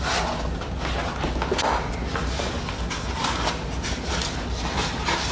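Large cloth-topped, rubber-backed mouse pad (Razer Goliathus Extended Chroma) being unrolled and handled on a desk: soft, scattered rustling and scuffing, with a sharp tap about one and a half seconds in.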